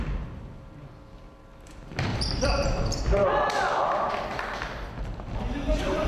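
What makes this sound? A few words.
basketball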